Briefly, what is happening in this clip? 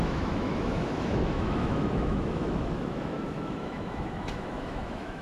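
Wind buffeting the microphone over the steady wash of ocean surf, a constant low rumble.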